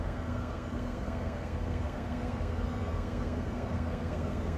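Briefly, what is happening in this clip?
Kubota DC95GM combine harvester's diesel engine running steadily under load as the crawler-tracked machine climbs steel ramps onto a flatbed truck, its pitch shifting slightly a few times.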